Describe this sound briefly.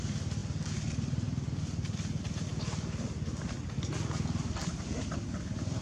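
A steady low rumble throughout.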